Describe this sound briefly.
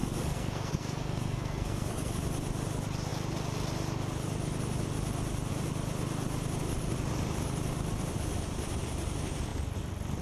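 Motorcycle engine running steadily at road speed, mixed with wind rush on the microphone.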